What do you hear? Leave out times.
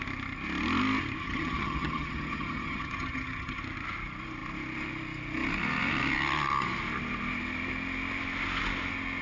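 Sport quad ATV's engine, ridden hard: it revs up and falls off again and again as the throttle is opened and closed.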